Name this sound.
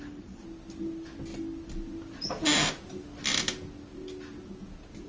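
paintbrush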